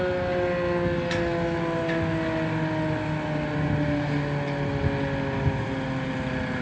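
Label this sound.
tornado siren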